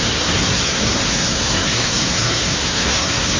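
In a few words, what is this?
waterfall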